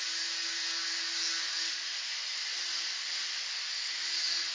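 Angle grinder with a 50-grit flap disc running steadily against a small steel piece: a steady hum under a hiss.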